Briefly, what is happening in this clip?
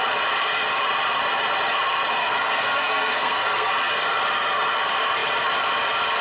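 Hose-fed soldering torch burning with a steady hiss and a faint whistle while it heats copper shutoff-valve joints for sweat-soldering.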